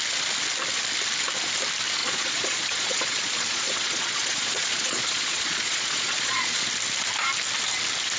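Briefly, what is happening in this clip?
A steady hiss throughout.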